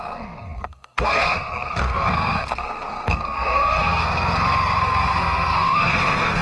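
Radio-controlled 4x4 truck driving over snow, heard from a camera on its body: a steady motor whine that rises near the end, over a rumble from the tyres and chassis, with a few knocks as it hits bumps. The sound drops out briefly about a second in.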